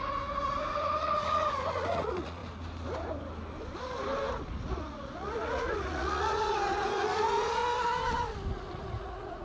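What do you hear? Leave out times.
A radio-controlled model racing boat's motor whining at high pitch, rising and falling in four swells as the boat makes runs out on the water.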